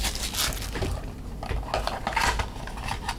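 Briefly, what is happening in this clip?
Hands tearing the wrapper off a sealed football trading card box and prying its cardboard flaps open: irregular crinkling, tearing and small clicks of packaging.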